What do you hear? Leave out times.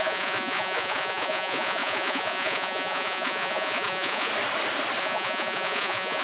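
Shallow stream running fast over rocks and pouring through a small cascade: a steady rush and splash of water.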